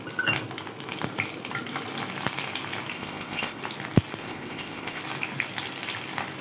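Lightly crushed garlic cloves in their skins deep-frying in hot oil: a steady crackling sizzle with many small pops. One sharp tap stands out about three and a half seconds in.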